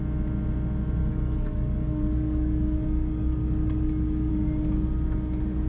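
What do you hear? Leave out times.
Volvo EC60E mini excavator running steadily while its bucket digs and dumps soil, heard from the operator's cab, with a steady whine over the engine and occasional short knocks.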